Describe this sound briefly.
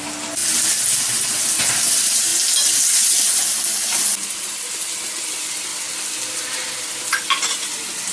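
Flour-coated pieces frying in hot oil in an aluminium wok, sizzling, while a metal spatula clicks and scrapes against the wok as they are turned.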